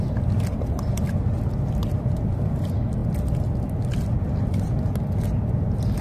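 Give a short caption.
Hands kneading a soft, sticky flour dough in a stainless steel bowl: irregular squelching and small wet clicks as the dough is pressed and folded, over a steady low hum.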